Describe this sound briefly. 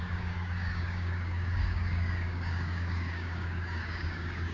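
A large roosting flock of red knots calling all at once, a dense, continuous chatter of short calls.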